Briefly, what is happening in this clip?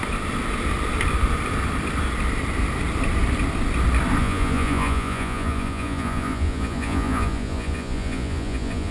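Steady rush of wind buffeting the microphone of a bicycle-mounted camera, with rolling road noise from the moving road bike.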